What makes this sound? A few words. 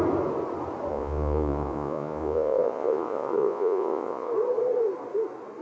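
bird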